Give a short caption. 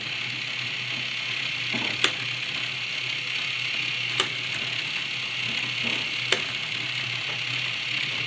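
Battery-powered Tomy/Trackmaster Toby toy engine running on plastic track, its small electric motor and gears giving a steady whir.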